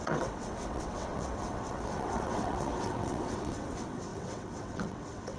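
A single sharp metallic clink as the steel Myford lathe handwheel is seated on a parallel in the milling vise, followed by faint rubbing and handling of the work and a small tick near the end.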